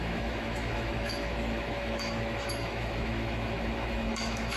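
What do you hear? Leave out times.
A few faint clicks over a low steady hum.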